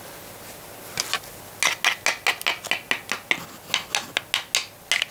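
A quick series of light, sharp taps, about five a second with a short break in the middle: a thin rod tapping a small flock-covered plastic model-car floor piece, knocking loose flocking fibres off it.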